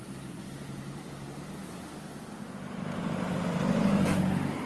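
A car drives past close by, its engine and tyre noise swelling to a peak and fading away, over a steady low hum.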